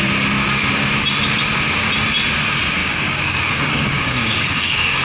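Busy city street traffic: steady road noise from passing cars, jeepneys and motorcycles, with engines running.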